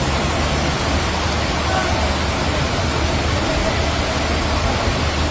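Steady rushing noise of torrential rain and floodwater running through a city street.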